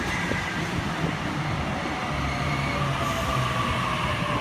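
Sydney Trains Waratah double-deck electric train pulling into the platform close by, slowing: a steady rumble of wheels and running gear with a faint whine that falls slowly in pitch.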